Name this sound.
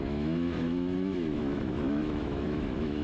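motorcycle engine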